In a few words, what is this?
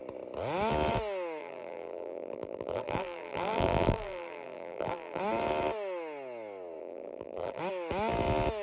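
chainsaw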